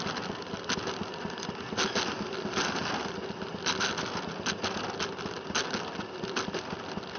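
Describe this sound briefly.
Small engine of a rail vehicle running steadily as it travels along the track, with scattered sharp knocks and clicks over it.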